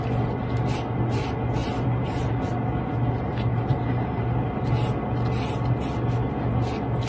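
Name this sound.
foam brush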